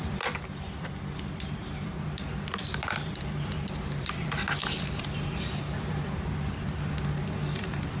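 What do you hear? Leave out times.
Scattered light clicks and taps of hands handling a plastic power adapter, charging cable and phone box, over a steady low hum.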